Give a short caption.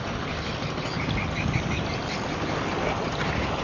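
Wind buffeting the microphone over the rumble and wash of ships on the river.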